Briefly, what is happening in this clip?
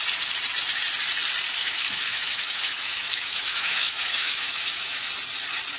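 Wet ground masala paste of onion, tomato and cashew sizzling steadily in hot butter in a kadhai as a spoon spreads and stirs it.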